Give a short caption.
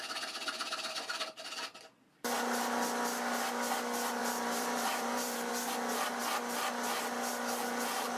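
A run of workshop power-tool sounds on metal parts.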